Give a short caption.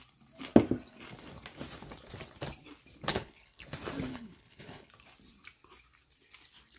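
A person chewing a crunchy mouthful while tasting salsa.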